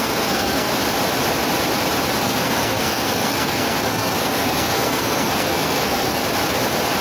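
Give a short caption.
Small waterfall spilling over a rock ledge into a pool: a steady, unbroken rush of falling water.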